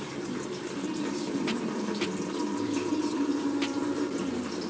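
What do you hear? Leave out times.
Bathroom sink faucet running steadily, with small scattered clicks over the water.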